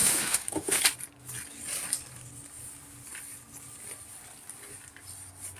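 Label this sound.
plastic bag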